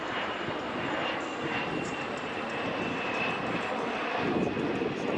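Boeing KC-135 Stratotanker's four CFM F108 turbofans on a low, slow flyby: a steady jet roar with a high whine that slowly drops in pitch, growing a little louder near the end.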